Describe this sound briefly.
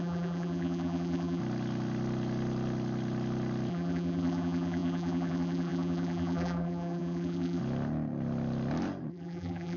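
Tuned BMW 335i's N54 twin-turbo inline-six running just after a cold start, having sat for about a month.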